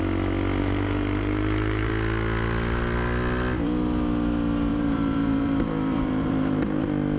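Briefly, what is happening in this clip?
Suzuki DR-Z400SM's single-cylinder four-stroke engine running under way.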